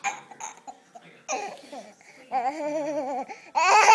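A toddler laughing while being tickled, in short bursts of giggles, with the loudest peal of fast, pulsing laughter about three and a half seconds in.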